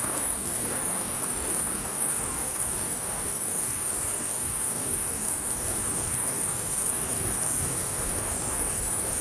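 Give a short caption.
Crickets trilling in a steady, high, continuous chorus, over a soft wash of lapping water.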